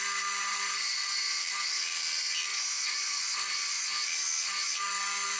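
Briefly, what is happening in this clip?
Belt grinder running with a steady motor hum, while the steel head of a 4 lb ball-peen hammer is pressed against the abrasive belt, giving a continuous hissing grind as rust is ground off the head.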